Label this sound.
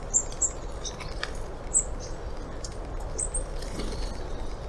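songbird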